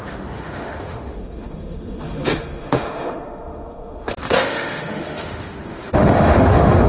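Skateboard wheels rolling on asphalt, with sharp clacks of the board popping and landing a trick, the loudest crack about halfway through. Just after six seconds a much louder, dense noise cuts in suddenly.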